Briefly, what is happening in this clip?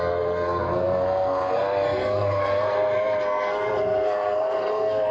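Racing jetboat engine running hard as the boat speeds past: a loud, steady whine whose pitch rises slowly.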